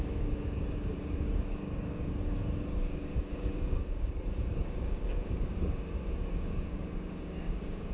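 Steady mechanical hum of the launch pad's erector machinery raising the Soyuz rocket toward vertical, a few held tones over an uneven low rumble.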